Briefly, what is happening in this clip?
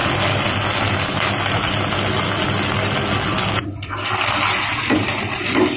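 Batter-coated potato-and-carrot balls deep-frying in hot oil in a kadai: a steady sizzle.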